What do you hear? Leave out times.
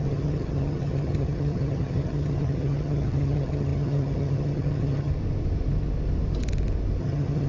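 Truck engine idling steadily, a low rumble heard from inside the cab.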